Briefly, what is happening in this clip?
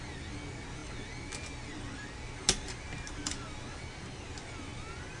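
A running 3D printer, its stepper motors whining in repeated rising-and-falling arcs as the print head moves back and forth.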